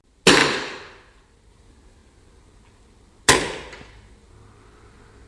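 Two shots from a Daystate Alpha Wolf 5.5 mm (.22) pre-charged pneumatic air rifle, about three seconds apart, each a sharp crack with a tail that dies away over about a second.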